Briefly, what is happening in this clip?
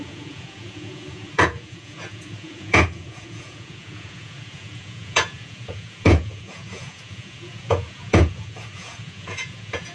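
A large kitchen knife chopping through frog meat, about a dozen sharp knocks at uneven intervals with short pauses between strokes.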